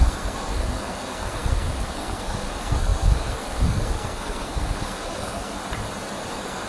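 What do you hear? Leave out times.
Steady faint hiss with irregular soft low thuds as hands and a fine-tip pen work on a paper drawing tile on a table, the tile being turned while ink circles are drawn.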